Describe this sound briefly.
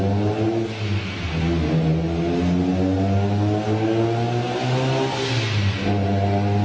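Mitsubishi Lancer Evolution's turbocharged four-cylinder engine being run up under load on a chassis dyno, its pitch climbing in long pulls through the gears.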